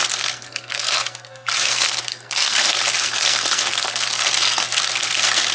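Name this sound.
plastic bag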